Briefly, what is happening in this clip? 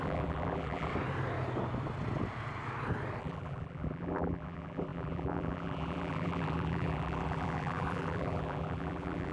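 A string of motorcycles riding past one after another, their engines swelling and fading as each goes by.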